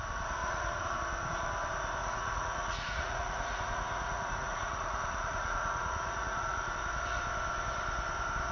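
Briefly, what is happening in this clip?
Steady factory machinery noise with several constant whining tones, and a few faint clicks.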